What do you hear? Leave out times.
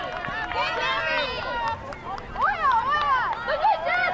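Several high-pitched voices shouting and calling over one another during lacrosse play, from players and sideline spectators.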